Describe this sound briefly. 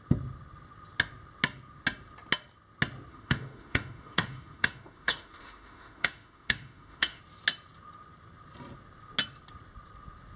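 Machete chopping the branch stubs off a stick of hard wood: a long series of sharp cracking blows, coming in quick runs with short pauses between.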